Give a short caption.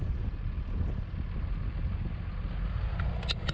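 A vehicle driving along a snow-covered road: a steady low engine and tyre rumble.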